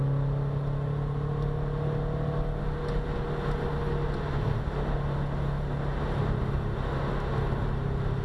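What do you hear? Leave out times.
Subaru Impreza's flat-four engine running hard on a race circuit, its steady drone rising and falling gently in pitch.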